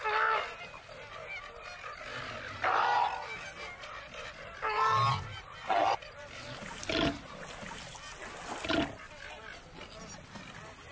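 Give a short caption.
Flamingo honking calls.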